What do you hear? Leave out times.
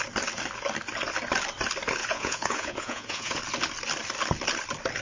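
Wire whisk beating a butter, sugar and egg mixture in a plastic mixing bowl: fast, continuous clicking and scraping of the wires against the bowl.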